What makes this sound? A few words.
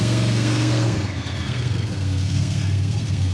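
truck engine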